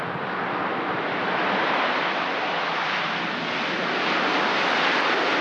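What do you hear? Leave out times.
Airbus A350-900's Rolls-Royce Trent XWB engines on the landing roll.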